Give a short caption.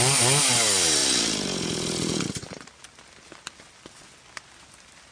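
Two-stroke chainsaw cutting through a log, its engine pitch dipping and rising under load.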